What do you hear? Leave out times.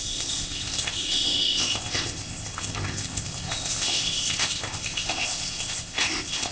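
Hot oil sizzling in a metal wok as fried boiled eggs are lifted out one at a time, with a metal spatula scraping and clicking against the pan.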